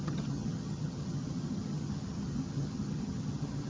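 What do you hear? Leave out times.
Steady low hum of room and microphone background noise, with a few faint clicks of a computer mouse.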